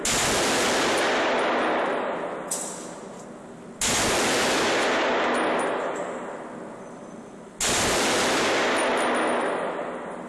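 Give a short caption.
HS2000 pistol chambered in .357 SIG fired one shot at a time at an indoor range.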